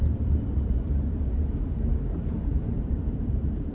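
Steady low rumble of a car's engine and tyre noise, heard from inside the cabin while driving at low speed.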